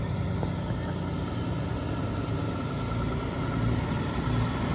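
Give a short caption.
Diesel engine of a Peterbilt semi truck pulling a loaded step-deck trailer past, with tyre and road noise.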